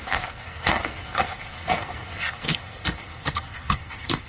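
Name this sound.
hoe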